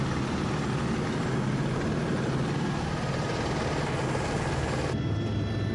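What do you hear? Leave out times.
Helicopter noise throughout.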